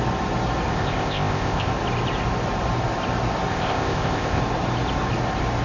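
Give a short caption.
Steady low mechanical hum with a faint constant tone over it, and faint short bird chirps scattered throughout.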